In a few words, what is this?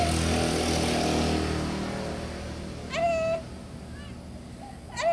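cat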